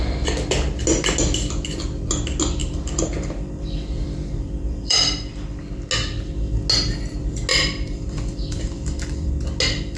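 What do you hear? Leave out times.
A metal spoon clinking and scraping against a glass mixing bowl while batter is stirred and scraped out, in irregular sharp taps.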